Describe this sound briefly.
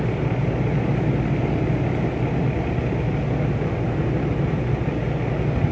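Steady low rumble of outdoor background noise, even throughout.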